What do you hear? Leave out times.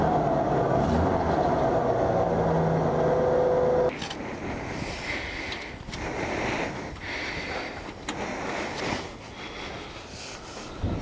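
Pickup truck engine cold-started.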